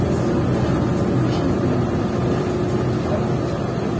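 Steady engine and road drone inside a moving city bus, with a steady hum running through it.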